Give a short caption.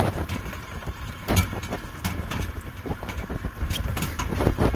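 Small battery-electric farm tractor, driven by an electric moped motor, rolling down a crop row over rough soil, with irregular knocks and rattles over a low rumble.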